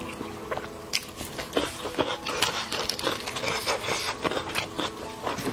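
Close-miked eating sounds: chewing and biting, then crackling and snapping as a cooked spiced sheep's head is pulled apart by gloved hands, bone and cartilage breaking.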